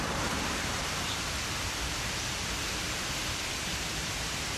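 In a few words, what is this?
noise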